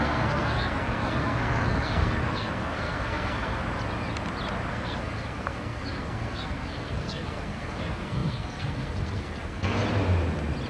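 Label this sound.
car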